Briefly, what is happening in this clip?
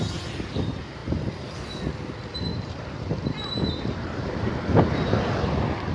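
Wind buffeting the microphone of a phone riding on a moving bicycle, a gusting rumble that swells and fades, mixed with tyre and road noise.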